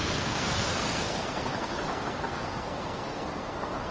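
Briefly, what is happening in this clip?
Steady rushing wind noise on the microphone of an airborne camera.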